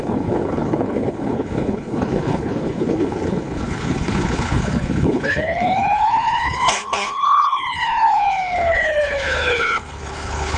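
Fire truck siren winding up once and sliding back down over about four seconds, over the rumble of idling fire truck engines. A brief sharp knock sounds near the top of the rise.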